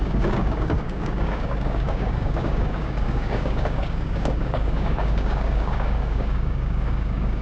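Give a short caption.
Jeep Wrangler Rubicon running with a steady low engine rumble while driving over snow.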